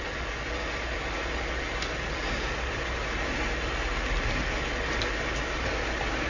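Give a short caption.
Steady rushing noise with a low hum underneath, growing slightly louder; a couple of faint ticks break through it.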